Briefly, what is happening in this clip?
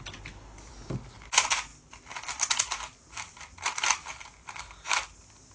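3x3 Rubik's cube being turned quickly by hand: bursts of rapid plastic clicking as the layers snap round, broken by short pauses.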